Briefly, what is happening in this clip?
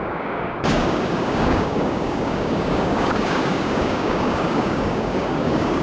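Whitewater rapids rushing and splashing around an inflatable kayak, a steady loud roar of churning water.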